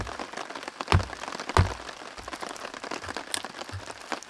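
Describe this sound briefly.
Sharp wooden cracks of a blade chopping and splitting kindling on a log.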